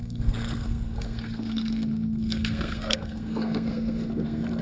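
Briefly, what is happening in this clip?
Water splashing and a pike thrashing as it is scooped into a landing net beside a kayak.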